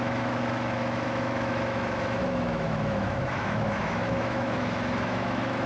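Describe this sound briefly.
Truck's diesel engine working hard in off-road terrain. Its pitch drops and climbs back several times as the revs fall and rise again.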